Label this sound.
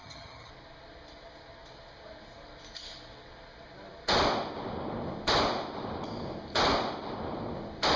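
pistol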